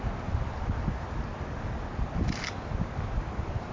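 Handheld camera handling noise with low wind rumble on the microphone, and a brief hiss about two and a half seconds in.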